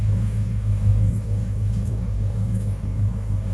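A 1972 Chevrolet donk's engine idling with a loud, steady, deep rumble.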